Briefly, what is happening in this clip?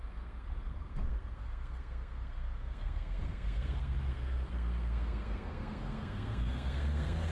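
Road traffic: a steady low rumble.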